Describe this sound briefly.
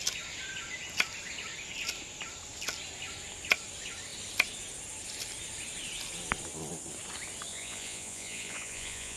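Insects trill steadily in the background with occasional bird chirps.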